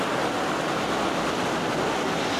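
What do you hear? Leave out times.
MTH Premier O gauge streamlined passenger cars rolling along model track close by: a steady rushing rumble of metal wheels on rail that runs on evenly.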